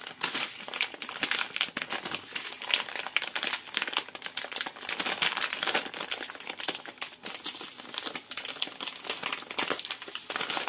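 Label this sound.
plastic bag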